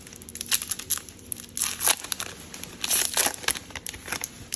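A wrapper of a 2020 Topps Update baseball card pack being torn open and crinkled by hand: a run of sharp crackles and tearing rustles, loudest about two seconds in and again around three seconds in.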